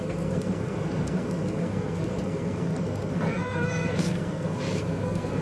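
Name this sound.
cat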